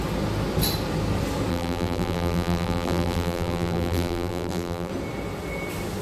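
Cabin noise inside a city bus: a steady low hum and rumble of the engine, ventilation and road. There is a short rattling knock about half a second in and another near the end.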